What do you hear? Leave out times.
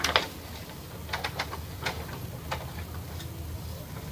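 A sheet of paper handled and pushed into the feed path of an opened Epson L210 inkjet printer.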